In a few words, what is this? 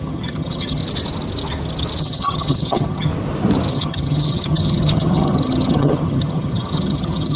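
spray can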